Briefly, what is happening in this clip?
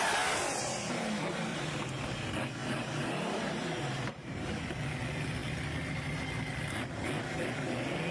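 The twin turbocharged VR6 engines of a twin-engine VW Golf drag car revving hard, the pitch swinging up and down in quick cycles.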